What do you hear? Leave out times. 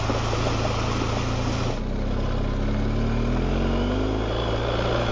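BMW GS motorcycle's boxer-twin engine running under way, with a steady rush of wind and tyre noise.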